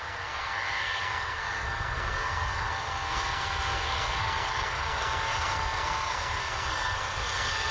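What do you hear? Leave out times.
Jet engines of an Il-76LL testbed, one of them a PD-14 turbofan, running as the four-engined transport rolls along the runway. A steady high whine sits over a deep rumble.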